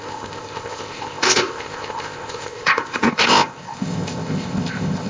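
Metal cookware clinking: one clink about a second in, then a quick run of clanks around two and a half seconds in as a metal dome lid goes onto a wok of steaming shrimp. After that comes a low steady rumble.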